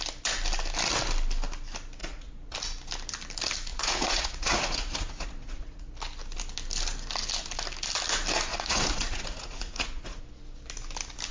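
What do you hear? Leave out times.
Plastic shrink-wrap and foil trading-card packs crinkling and tearing as they are opened by hand, in irregular bursts of rustling.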